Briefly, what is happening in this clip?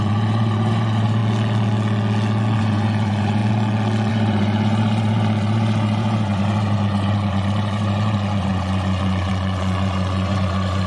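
Antique Oliver farm tractor's engine running steadily under load as it pulls a weight-transfer sled, a constant low drone.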